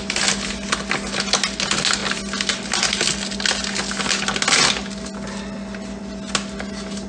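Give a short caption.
A stand-up bag of organic coconut flour crinkling and rustling in the hands as it is handled and opened, with irregular crackles and clicks.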